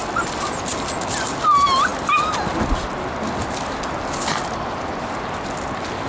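Belgian Malinois puppies yelping during rough play: two short high yelps in quick succession, the first rising in pitch at its end.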